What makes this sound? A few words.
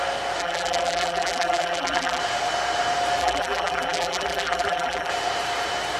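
model train horn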